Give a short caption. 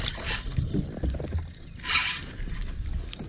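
Water sounds against a boat hull with irregular low bumps and knocks from handling aboard, and a couple of short hissing bursts, as a hooked fish is fought beside the boat.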